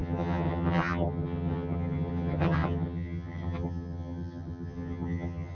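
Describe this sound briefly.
Wind rushing over an action camera's microphone on a selfie stick, held in the open air of a paraglider in flight; a loud, steady low rumble that gusts up and down with occasional sharper buffets.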